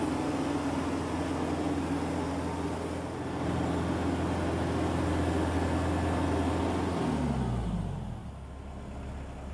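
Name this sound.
tractor engine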